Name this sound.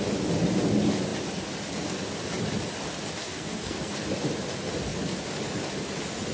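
thunder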